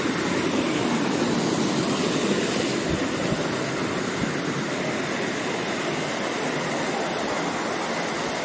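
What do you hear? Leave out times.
Waterfall rushing.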